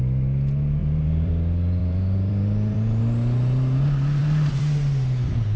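Turbocharged VW Golf engine heard from inside the cabin, revving up steadily under acceleration with a high turbo whistle climbing alongside it. About five seconds in, the whistle cuts off and the revs drop.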